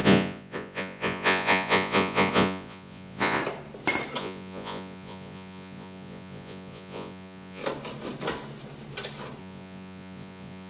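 Flat-head screwdriver knocking and prying between two sheet-steel panels of a pickup's cab corner, a quick run of sharp metallic clicks and knocks, about four a second, then a few scattered ones. The panel is being worked loose where its spot welds were drilled out with a spot weld remover.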